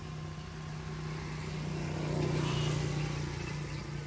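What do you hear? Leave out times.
A motor vehicle passing by.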